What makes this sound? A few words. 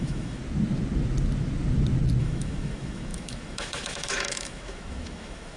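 washers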